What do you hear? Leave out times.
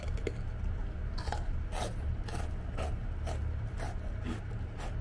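Someone chewing puffed salted-butter rice crackers (mochi senbei).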